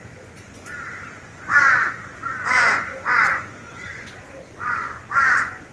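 Crows cawing, a series of about seven harsh calls, some in quick pairs.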